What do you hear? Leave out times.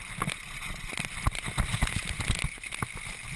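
Mountain bike riding over rough, rocky trail, recorded by a GoPro riding on the bike: a steady rumble of tyres on rock and gravel with frequent knocks and rattles as the bike hits bumps. Wind noise on the microphone adds to the rumble.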